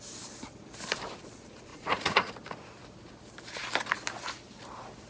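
Light rustling and small knocks of objects being handled, in four short clusters a second or two apart.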